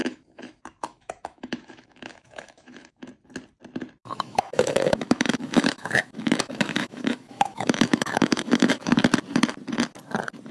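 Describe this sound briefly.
Close-miked mouth sounds of someone biting and chewing chunks of chalk.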